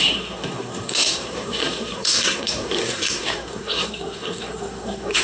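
A person chewing crunchy food close to the microphone, with a few sharp crisp crunches about a second apart.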